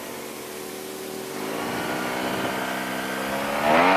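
Motor scooter engine accelerating: its pitch climbs gradually, then revs up sharply and loudly near the end.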